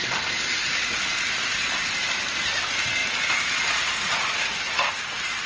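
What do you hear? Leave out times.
Battery-powered TrackMaster toy trains running along plastic track, a steady whir of their small geared motors and wheels.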